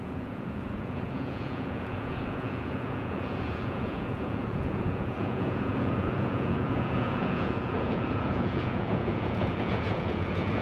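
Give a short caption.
DD51 diesel-hydraulic locomotive hauling a freight train past.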